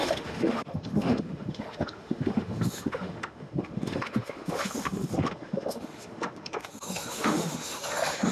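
Water slapping and lapping against a small boat's hull, with uneven knocks and wind on the microphone.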